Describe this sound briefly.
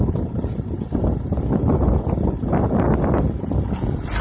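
A BC404 40 hp tractor's diesel engine running under load while pulling a plough.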